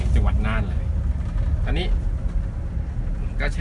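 Steady low rumble of a tour coach's engine and road noise, heard from inside the cabin while the coach drives along the highway, with short bits of a voice in the first second and again about two seconds in.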